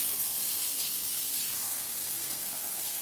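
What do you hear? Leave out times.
Shower running.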